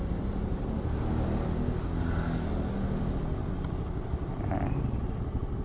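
Scooter engine running at idle, a low steady hum that eases off about halfway through.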